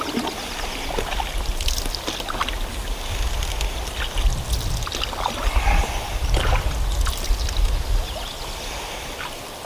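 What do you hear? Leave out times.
Canoe being paddled on a river: water swishing and dripping with the paddle strokes over a low rumble.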